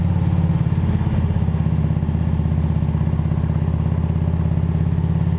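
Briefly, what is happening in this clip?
Harley-Davidson Road King's V-twin engine running steadily under way, its pitch and loudness holding even.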